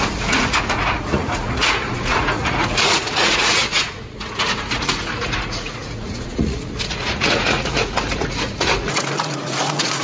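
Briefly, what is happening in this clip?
Brown kraft wrapping paper rustling and crinkling as it is pulled off the roll and handled, in a run of irregular crackles.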